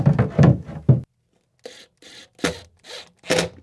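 An access panel being pushed and fitted into its opening in boat cabinetry: a quick run of rubbing and knocks, then, after a short gap, a few separate knocks.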